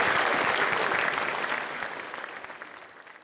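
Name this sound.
crowd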